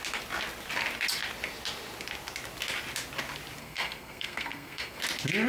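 Irregular clicks and crackles of plastic split-loom conduit and wiring being handled and pushed into place along an engine wiring harness.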